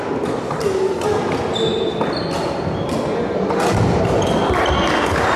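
Badminton doubles rally in a large hall: rackets striking the shuttlecock in sharp clicks, with short high squeaks of court shoes on the wooden floor. Footfalls and floor thumps get louder and busier from about three and a half seconds in.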